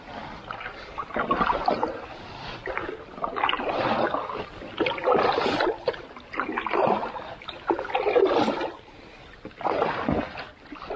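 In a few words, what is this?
canoe paddle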